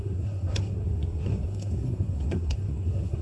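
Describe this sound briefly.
A steady low rumble with a few faint, sharp clicks and taps scattered through it, from a torque wrench and socket being handled on the timing belt tensioner bolt.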